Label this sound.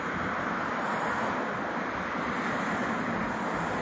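vehicle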